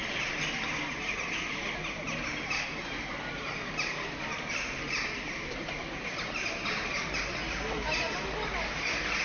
Place de l'Hôtel de ville, Aix-en-Provence - evening ambience, jackdaws
buzz and hum of people sitting outside bars at Place de l'Hôtel de ville, Aix-en-Provence. a big bunch of excited jackdaws in the trees.
(PCM D50, EM172)